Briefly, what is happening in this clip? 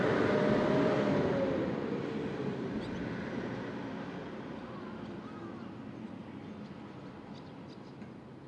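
A vehicle passing by.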